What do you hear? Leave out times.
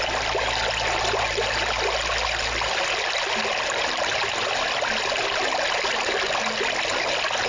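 Steady sound of running water.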